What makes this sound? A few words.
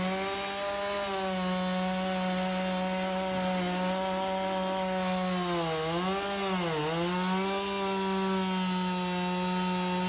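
chainsaw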